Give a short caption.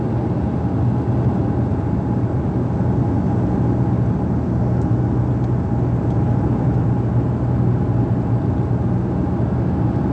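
Steady drone of a Dash 8 turboprop's engines and propellers heard inside the passenger cabin: a constant low hum with a steady higher tone over it and a rush of noise.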